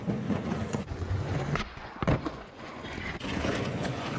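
Skateboard rolling over rough paving, steady wheel noise broken by several sharp clacks of the board hitting the ground, the loudest a little over two seconds in.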